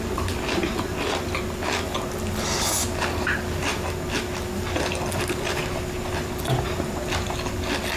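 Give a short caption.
Crispy deep-fried chicken skin crunching as it is bitten and chewed close to the microphone.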